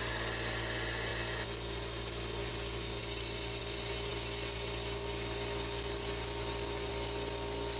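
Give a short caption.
Sandblasting gun in a blast cabinet, blowing abrasive onto rusty cast-iron grater parts to strip rust and paint: a loud, steady hiss over a low hum.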